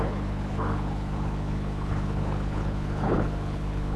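Steady low electrical hum, with a few faint short sounds over it, the loudest a little after three seconds in.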